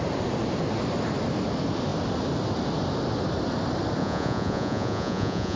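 Large ocean waves breaking and surging up a sandy beach: a loud, steady rush of surf.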